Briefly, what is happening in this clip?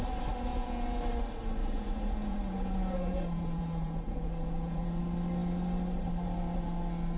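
Acura RSX Type-S's K20 four-cylinder engine heard from inside the cabin under track driving.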